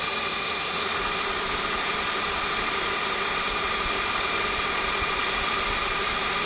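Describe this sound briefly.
Tineco Floor One S5 wet-dry vacuum running its self-cleaning cycle in its dock.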